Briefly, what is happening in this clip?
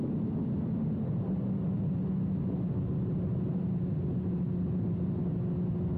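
2006 Suzuki GSX-R1000's inline-four engine running at a steady cruise through a full carbon/titanium Yoshimura exhaust, its pitch holding nearly even with small rises and dips, under a haze of wind noise.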